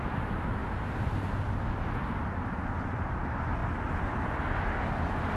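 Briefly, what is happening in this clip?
Steady road-traffic noise.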